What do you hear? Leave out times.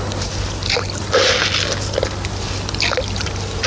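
Lake water sloshing and splashing in short, irregular bursts around an angler wading in chest waders, over a steady low hum.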